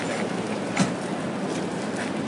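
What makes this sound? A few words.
powered stretcher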